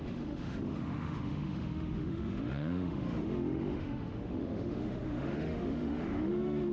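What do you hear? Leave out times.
Motocross bike engine heard up close from a camera mounted on the bike, revving up and dropping back again and again as it is ridden hard around the track.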